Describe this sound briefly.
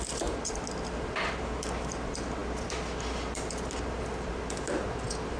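Light, scattered clicks and taps of iPhone logic boards being handled and fitted into a metal test fixture.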